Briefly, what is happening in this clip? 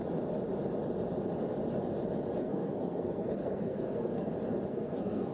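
Gas forge burner running steadily and loudly at full flame.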